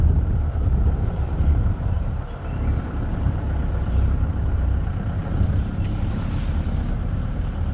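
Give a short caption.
Safari vehicle's engine running as it drives, a steady low rumble.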